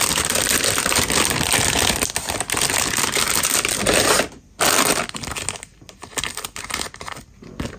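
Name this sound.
plastic bag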